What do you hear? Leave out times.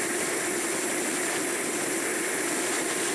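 Motorcycle under way: a steady rush of wind and road noise over the engine's drone.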